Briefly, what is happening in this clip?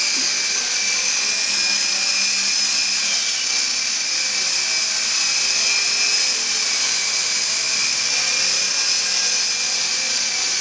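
Axe CX micro RC helicopter in flight, its small electric motor and rotor blades giving a steady high-pitched whine.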